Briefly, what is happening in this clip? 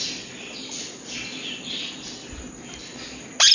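Rose-ringed parakeet making soft, repeated chirps and chatter.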